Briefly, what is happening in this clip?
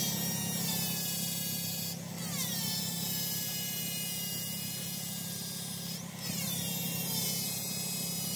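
Lathe spinning a hydraulic breaker's piston while a handheld die grinder polishes it, throwing sparks, over the lathe motor's steady hum.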